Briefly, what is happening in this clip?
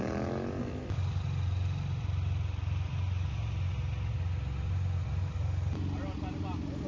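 Motorcycle and three-wheeled motorcycle engines accelerating, their pitch climbing again and again as they rev up, with a steady low engine drone in between.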